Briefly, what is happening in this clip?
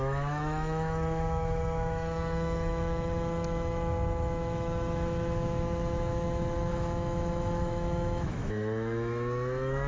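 Honda Elite scooter's 72cc Polini two-stroke engine, breathing through a prototype S23 expansion-chamber pipe, pulling at full throttle.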